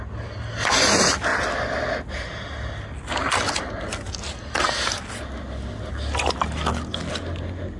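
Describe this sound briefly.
Hands squeezing and handling latex balloons: rubbery rubbing and scattered crackles.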